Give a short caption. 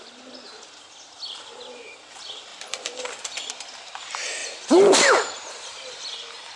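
Domestic racing pigeons cooing over and over, with small birds chirping.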